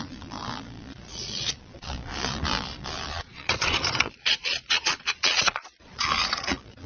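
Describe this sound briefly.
Stickers being peeled from their backing sheet and rubbed down onto paper with a pen-like sticker tool: a steady string of short scratchy scrapes and crackles.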